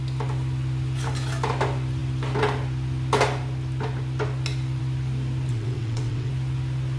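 Steel spoon stirring curry in a metal kadhai, knocking and scraping against the pan several times, over a steady low hum.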